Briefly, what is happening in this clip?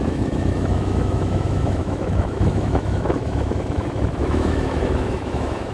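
ATV engine running under way on a gravel and dirt road, with tyre and wind noise.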